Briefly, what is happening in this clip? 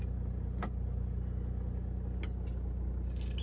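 Semi truck's diesel engine idling steadily as a low hum in the cab, with scattered light metallic clinks and clicks of insulated steel water bottles and their screw lids being handled.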